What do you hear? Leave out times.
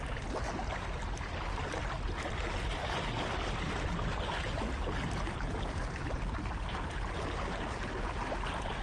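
Steady wind rushing over the microphone, with choppy sea water lapping against the shore.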